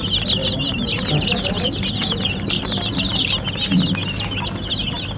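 A flock of young chicks peeping nonstop, many short, high cheeps overlapping one another.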